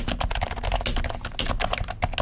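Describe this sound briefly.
Fast touch-typing on an HHKB Professional 2 Type-S keyboard with silenced Topre switches: a dense patter of muted keystrokes, with the unsilenced spacebar standing out louder.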